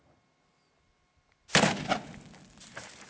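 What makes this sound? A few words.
rifle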